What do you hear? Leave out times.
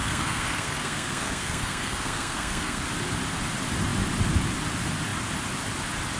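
Steady rain hissing throughout.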